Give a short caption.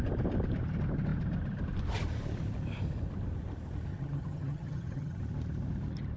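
Steady low rumble of wind buffeting the microphone over water lapping around a small open boat.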